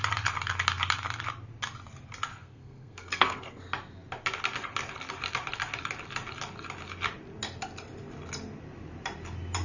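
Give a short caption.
A metal spoon stirring a thick ketchup sauce in a small glass bowl, clicking and scraping against the glass in quick runs, over a low steady hum.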